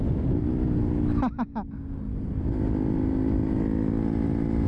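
Motorcycle engine heard from the rider's helmet camera with wind rush, its pitch rising under acceleration. About a second and a half in the sound dips briefly as the throttle is cut for a gear change, then the engine pulls again at a steady pitch.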